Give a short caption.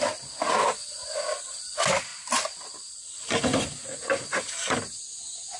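Steady high-pitched insect chirring with irregular sharp knocks and rustling from handwork over it, the knocks the loudest sounds.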